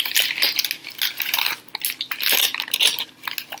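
Paper burger wrapper crinkling and crackling irregularly as it is handled and opened up to a burger for a bite.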